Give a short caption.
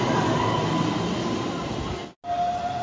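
Keihan electric commuter trains running along a station platform: a steady electric motor whine over running noise, slowly rising in pitch as the train gathers speed.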